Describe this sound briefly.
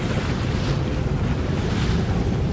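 Wind blowing on the microphone over open water, with water splashing and a low steady rumble underneath.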